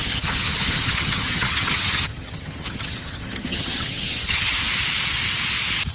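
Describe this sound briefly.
Wagyu steaks searing on a hot flat stone over a wood fire.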